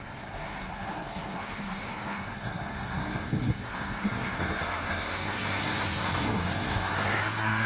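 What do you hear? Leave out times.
Car drifting on a snowy road, its engine revving up and down several times as it slides, over a steady hiss from the wheels in the snow.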